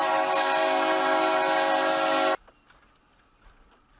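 Train air horn sounding one long, steady chord of several notes, loud and blaring, cut off abruptly about two and a half seconds in. After that only a faint low rumble remains.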